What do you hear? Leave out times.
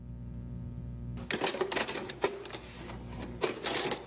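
Vinyl-record-style crackle and clicks over a low steady hum, the opening of a lofi track.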